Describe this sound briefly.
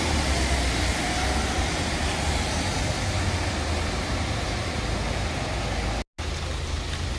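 Street traffic: cars and vans idling and passing on a wet road, a steady mix of engine rumble and tyre hiss.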